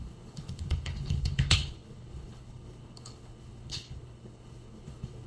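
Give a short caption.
Computer keyboard being typed on.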